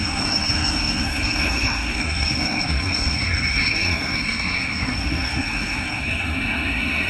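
Electric motors and gearboxes of battery-powered ride-on toy cars whining steadily, the high whine wavering slightly in pitch as they drive. A short knock near the end.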